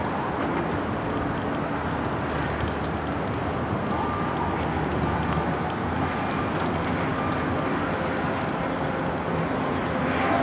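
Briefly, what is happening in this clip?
Steady outdoor city rush of distant traffic.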